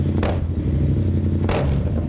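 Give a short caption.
Yamaha MT-07's 689 cc crossplane parallel-twin running loud and steady through an R11 aftermarket slip-on muffler.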